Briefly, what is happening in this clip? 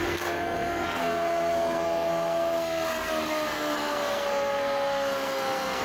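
Wood thickness planer running steadily.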